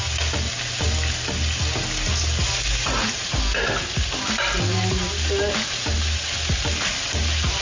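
Frozen edamame, corn and onion sizzling in a nonstick wok while being stirred with a silicone spatula. A few sharp knocks come through the sizzle, the loudest about three and a half seconds in.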